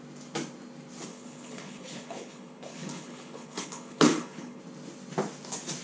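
A large cardboard box being handled and opened at its taped top: a few scattered knocks and scrapes of cardboard, the loudest about four seconds in.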